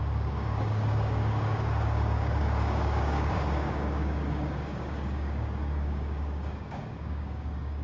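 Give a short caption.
Electric train running.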